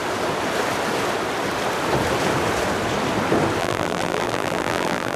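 Whitewater rapids rushing steadily past a drift boat as it runs a chute.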